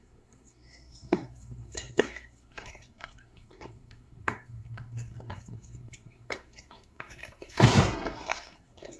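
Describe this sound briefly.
Dry cement balls crushed and crumbled between the fingers over loose cement powder in a metal basin: a steady run of crisp crunches and crackles.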